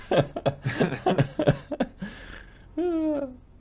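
People laughing in short bursts of chuckles.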